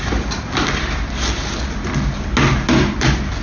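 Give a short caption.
Pink slime being pressed, rolled and gathered up on a wooden tabletop by hand, giving off scattered small clicks and pops.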